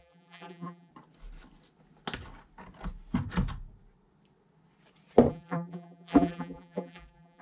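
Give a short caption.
Parts of a brushcutter being handled and fitted on a wooden workbench. The plastic blade guard and metal shaft knock and click irregularly against each other and the bench, with a few sharper knocks and some rustling of plastic parts bags.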